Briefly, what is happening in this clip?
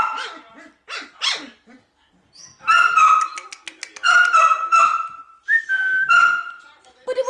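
Young puppies giving short, high-pitched yips and whines while play-fighting, a string of small calls in quick clusters with brief gaps between them.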